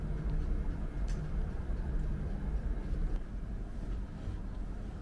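Steady low mechanical hum and rumble, with a faint click about a second in.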